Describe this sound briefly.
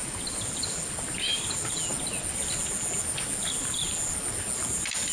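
Outdoor countryside ambience: a steady high insect drone with scattered short bird chirps.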